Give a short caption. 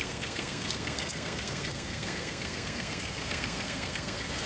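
An engine running steadily and loudly at an even speed, with no change in its beat.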